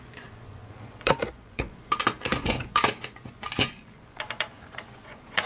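Handling noise: a run of irregular clicks, knocks and clatters, starting about a second in, as a handheld multimeter is lifted out of its foam-lined test fixture.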